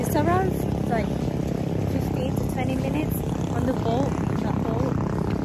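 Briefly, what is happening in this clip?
A small boat's engine runs with a steady low drone while a woman talks over it.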